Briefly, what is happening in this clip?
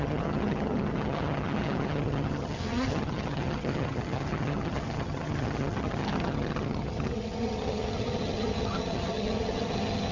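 Quadcopter drone's electric motors and propellers humming, heard up close from the drone's own onboard camera, the pitch wavering as the throttle changes.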